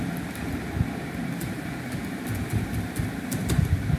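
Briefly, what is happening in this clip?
Computer keyboard keys clicking irregularly as text is typed, over a steady low background rumble.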